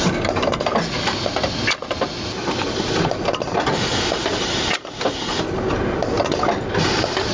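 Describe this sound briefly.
Tucker TR 610 stud welding head at work: a constant hiss laced with rapid sharp clicks and crackles as studs are fed and welded.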